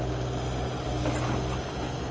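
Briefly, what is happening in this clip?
Kobelco SK75 excavator's diesel engine running steadily while its grab tears down stone walls and old timber, with crashes of falling stone and splintering wood.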